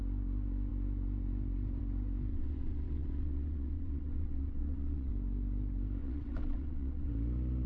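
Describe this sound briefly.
Motorcycle engine heard from the rider's seat, running low and steady.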